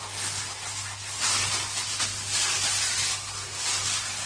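Steel wool scourer rubbing over a greasy kitchen wall, scrubbing off built-up grease: a soft hiss that swells and fades with each stroke, over a steady low hum.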